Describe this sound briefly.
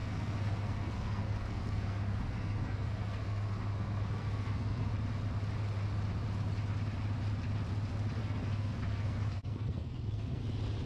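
International Harvester 1256 tractor's turbocharged six-cylinder diesel running steadily under load with a strong low drone, together with the noisy whirr of a PTO-driven International 40 flail stalk chopper shredding standing corn stalks.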